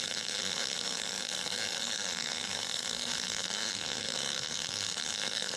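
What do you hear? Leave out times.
Arc welding on sheet steel.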